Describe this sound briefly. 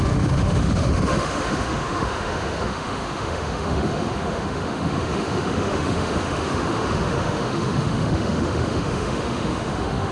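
Suzuki scooter riding in slow road traffic.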